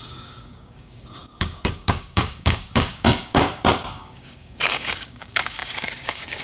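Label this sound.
hammer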